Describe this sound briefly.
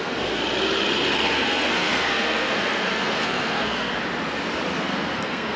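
A car passing close by from behind and driving off down the street.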